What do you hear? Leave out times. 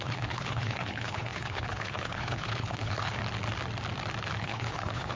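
Rain hitting an umbrella held over the microphone: a dense, steady run of small drop impacts, with a low steady hum underneath.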